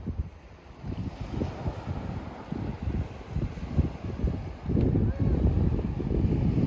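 Wind buffeting the microphone over small waves washing onto a sandy shore, a low gusty rumble that gets louder and steadier about five seconds in.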